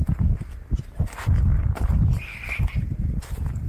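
Footsteps on grass and dirt: a run of irregular low thuds.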